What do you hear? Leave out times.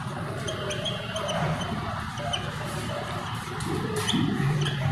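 A lecturer writing a heading on a classroom board, with short scattered squeaky strokes over a steady background noise.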